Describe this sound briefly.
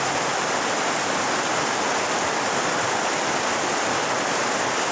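Heavy rain falling on a pond, a steady, even hiss of countless drops on the water.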